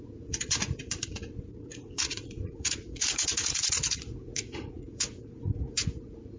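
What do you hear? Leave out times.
The metal piano-key levers of a National SS-9000 3-in-1's cassette deck keyboard clicking as they are flicked up and down by hand; freshly cleaned, the keys move loosely. Scattered single clicks and small clusters.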